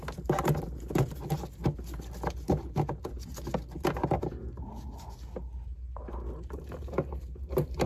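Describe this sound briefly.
Electrical cords and their plugs being handled and pulled.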